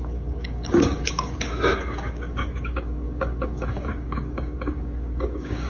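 Dog lapping sparkling water from a stainless steel bowl: a quick run of loud wet laps and clicks against the metal about a second in, then scattered faint ticks.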